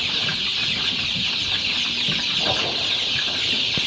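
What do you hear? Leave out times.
A large flock of two-week-old improved Kienyeji chicks peeping all at once, a steady dense chorus of high cheeps.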